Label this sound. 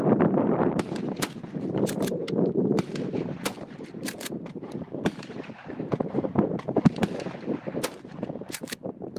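shotgun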